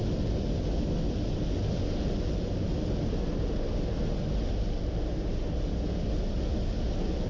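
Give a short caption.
Steady road noise inside a car cruising on a rain-soaked expressway.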